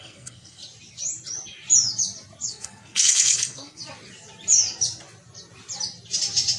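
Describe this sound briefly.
A caged jenggot mini songbird singing in loud, high-pitched chattering phrases and rapid trills, phrase after phrase with short gaps between.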